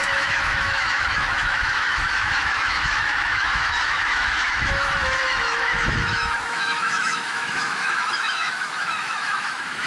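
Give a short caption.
A huge flock of wild geese resting on the lake, honking and calling all at once in a dense, unbroken chorus.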